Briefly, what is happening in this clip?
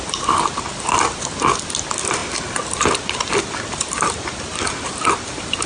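Chalk being bitten and chewed, a steady irregular run of small crisp crunches.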